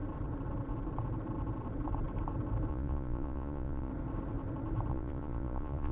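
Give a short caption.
Car driving at road speed, heard from inside the cabin: a steady low rumble of engine and tyres on the road.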